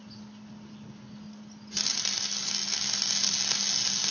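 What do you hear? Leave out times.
Electric arc welding.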